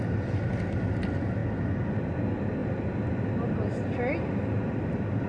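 Steady road and engine noise heard from inside a moving car's cabin.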